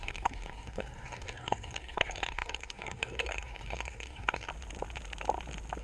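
Underwater reef crackle: a dense, irregular patter of sharp clicks over a steady low background, typical of snapping shrimp on a coral reef.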